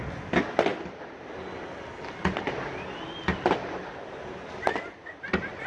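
Fireworks display: about half a dozen sharp bangs of shells bursting in the air, with a short whistle rising and falling about two and a half seconds in.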